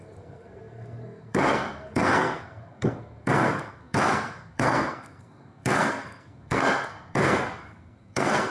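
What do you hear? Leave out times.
A large kitchen knife chopping through pieces of boiled chicken onto a round chopping board.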